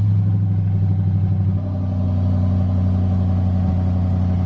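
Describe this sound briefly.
Aston Martin DBX's twin-turbo V8 started with the dashboard push-button, heard inside the cabin: a click.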